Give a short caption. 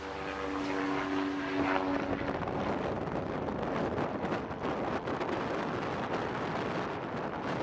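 Cessna 337G Skymaster's twin push-pull piston engines and propellers running in flight, heard through heavy wind noise on the microphone.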